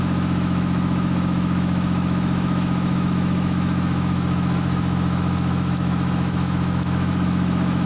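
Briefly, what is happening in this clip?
A heavy construction machine's engine running steadily, a constant low drone that keeps the same pitch throughout.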